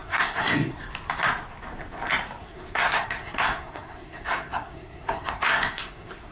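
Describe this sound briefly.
Plastic pieces of a Nina Ottosson Dog Finder puzzle toy clattering and knocking as a small dog noses and pushes them around while hunting for hidden treats.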